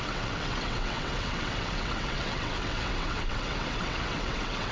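Steady rush of the river's current running over riffles.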